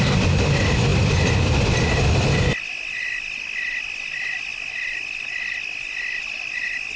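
Rhythmic chirping, about two short pulses a second, over a steady high-pitched shrill, as of crickets. A low background rumble cuts off abruptly about two and a half seconds in, leaving the chirping alone.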